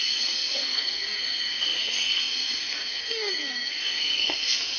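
Forest insects shrilling steadily in several high-pitched tones at once.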